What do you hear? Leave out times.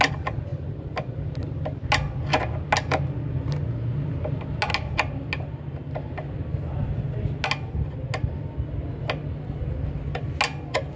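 Metal spanners working a bolt on a water pump's pipe flange.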